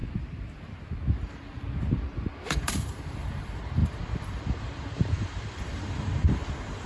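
A golf iron striking a ball once, a single sharp crack about two and a half seconds in, over a low, uneven rumble of wind on the microphone.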